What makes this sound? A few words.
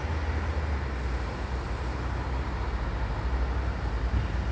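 rumble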